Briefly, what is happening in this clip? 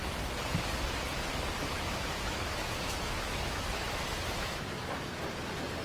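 Steady rain falling.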